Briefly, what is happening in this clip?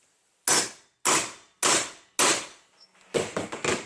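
Hammer blows on a grommet setting tool, driving a #4 spur grommet through fabric against a wooden block.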